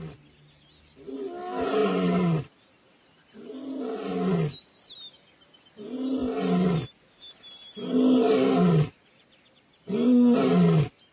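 A male African lion roaring in a bout: five loud roars of about a second each, spaced roughly two seconds apart, the later ones the loudest.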